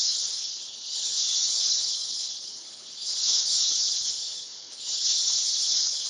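Rainforest insects buzzing in a loud, high, hissing chorus that swells and fades in waves about every one and a half to two seconds. The sound cuts out abruptly for a moment near the end.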